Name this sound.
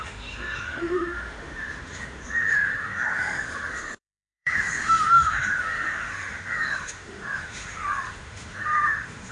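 crow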